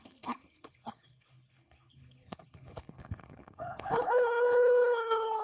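A rooster crows once, a single call of about two seconds starting around four seconds in; it is the loudest sound. Before it there are scattered short clicks and knocks.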